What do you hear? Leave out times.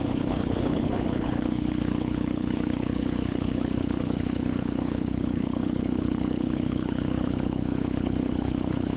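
Motorcycle engine running steadily while riding along a road, heard from the pillion seat.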